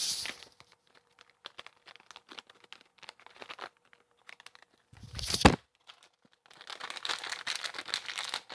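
Plastic snack bag crinkling and rustling in the hands, in scattered crackles and then a long dense stretch in the second half. About five seconds in, one loud thump of handling noise on the microphone.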